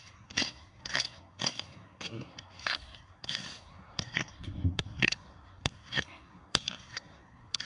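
Small steel hand pick chopping and scraping into dry, grassy soil, digging out a metal detector target: short, sharp strikes at an irregular pace of about two a second, kept light so as not to damage a possible coin.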